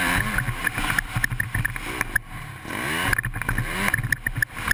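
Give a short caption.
KTM 250 four-stroke single-cylinder motocross bike engine under hard riding, the revs rising and falling again and again as the rider accelerates, shifts and backs off through the corners, with wind noise rushing over the onboard camera.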